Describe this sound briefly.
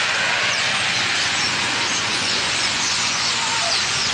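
Huge flock of wintering blackbirds calling all at once: a dense, steady din of countless overlapping chirps and squeaks, over a low rumble of background traffic.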